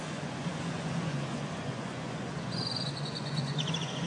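Road traffic passing on a street, a steady rush with a constant low hum. A high-pitched, rapidly pulsing chirping trill starts near the end.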